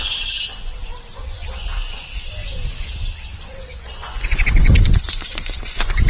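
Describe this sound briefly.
Wild songbirds calling and singing around a backyard feeder.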